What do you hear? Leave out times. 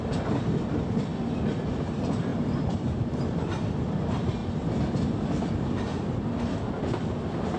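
Express passenger train running, heard from on board one of its coaches: a steady rumble of wheels on the rails, broken by irregular sharp clicks of the wheels over rail joints. A faint steady hum sits underneath.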